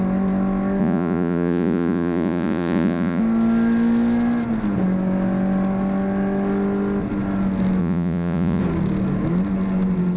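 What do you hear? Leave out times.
Renault Clio 172's 2.0-litre four-cylinder engine heard from inside the cabin while driven hard on a circuit.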